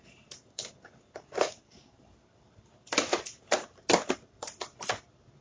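Small plastic craft tools rattling and clicking as a hand rummages through a tabletop caddy: a few scattered taps, then a quicker run of clicks and rustles from about three seconds in.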